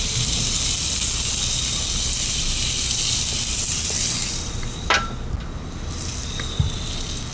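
Beef burger patty sizzling in bacon fat on a Weber Q 2200 griddle plate, a steady hiss. The sizzle drops away about four and a half seconds in, with a single short click just after.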